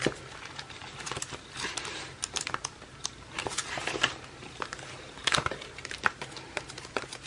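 Paper and plastic crinkling and rustling with scattered light clicks and taps, as sticker sheets and planner supplies are handled and peeled, over a faint steady low hum.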